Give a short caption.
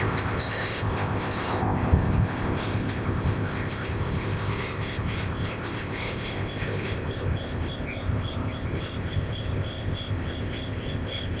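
Train rolling past: a steady rumble of railcars on the rails.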